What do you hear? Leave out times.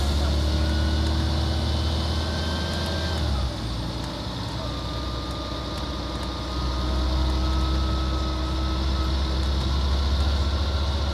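Volvo D10A-245 diesel engine of a Volvo Olympian double-decker bus pulling under load, with a whine that rises in pitch as the bus gathers speed.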